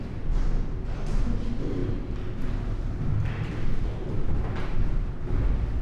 Euphrasian Basilica Complex, Poreč, Croatia - spacious rooms
with wooden floors ... quick intervention of opening up a small window, to release outside in